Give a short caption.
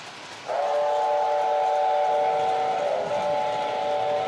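Model trains running on a three-rail layout with a steady rattling hum.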